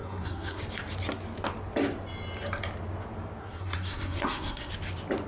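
Meat cleaver working through a raw whole duck on a cutting board: the blade scrapes and saws through tough skin and joint, with a few sharp knocks of the blade on the board, the loudest about two seconds in.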